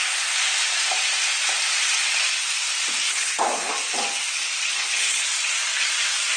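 Diced chicken breast sizzling steadily in hot olive oil in a deep non-stick wok, with a few short knocks and scrapes of a wooden spatula stirring it about two and a half to three and a half seconds in.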